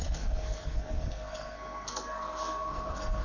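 Typing on a computer keyboard: a run of irregular keystrokes, with a faint steady hum underneath.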